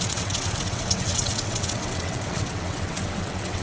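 Ayu (sweetfish) pieces, flesh on the bone, deep-frying in peanut oil in a pan, sizzling with dense fine crackles over a steady low hum.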